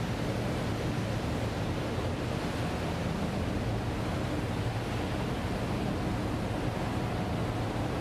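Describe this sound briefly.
Churning wake water rushing steadily behind a sportfishing boat under way, with the low, steady drone of the boat's engines underneath.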